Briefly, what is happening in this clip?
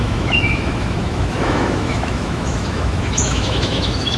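Garden ambience with birds chirping now and then, short high chirps over a steady low background.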